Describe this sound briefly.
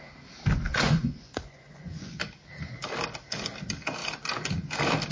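A bunch of keys jingling and clicking against a door lock as a key is fitted into the cylinder.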